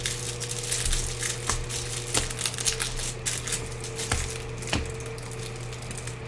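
A stack of glossy Panini Prizm basketball cards being flipped through by hand, the cards sliding and ticking against one another in faint, irregular clicks, over a low steady hum.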